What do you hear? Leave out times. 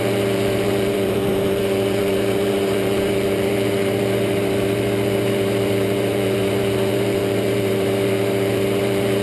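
Powered parachute's pusher engine and propeller running steadily in level flight. It holds one even pitch with no change in power.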